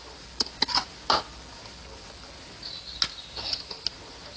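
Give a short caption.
A steel ladle knocking against a bowl while stirring thick dosa batter.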